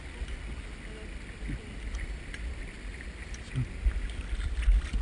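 Water sloshing around waders in a shallow stream, under a low rumble of wind and handling on a body-worn microphone, with a few soft knocks, the loudest about four and a half seconds in.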